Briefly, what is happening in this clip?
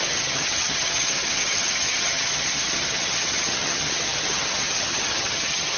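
Electric angle grinder with a cutting disc, cutting into a stone countertop.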